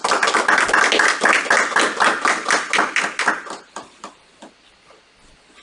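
A small group of people applauding, clapping quickly for about four seconds before it thins out and stops.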